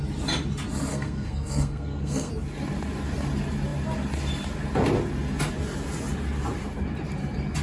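Restaurant indoor ambience: a steady low hum with indistinct background voices and faint clicks, and a brief louder knock about four and a half seconds in.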